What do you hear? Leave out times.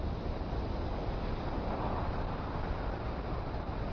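Wind rushing hard over the microphone of a camera on a moving Suzuki Bandit 1250 motorcycle, with the bike's engine running as a steady low drone underneath.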